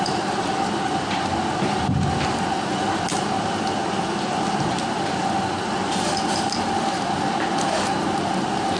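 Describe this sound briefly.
Egg omelette frying in oil in a wok: a steady sizzle, with scattered sharp clicks and scrapes as a metal fork works at the omelette's edge against the pan.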